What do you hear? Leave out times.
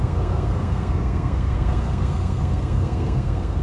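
Steady noise of a car cruising on a multi-lane road, heard from inside the cabin: tyre and engine noise, heaviest at the low end.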